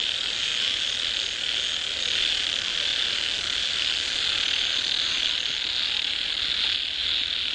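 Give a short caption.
Steady, loud, high-pitched chorus of insects and frogs in paddy fields.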